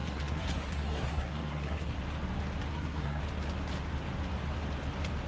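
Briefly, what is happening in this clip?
Steady flight-deck noise of an Airbus A320 in flight: an even rush of airflow and air-conditioning with a low hum, and a few faint clicks.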